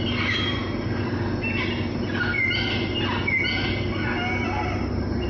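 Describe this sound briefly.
Birdsong from a wildlife program played through a TV's speakers.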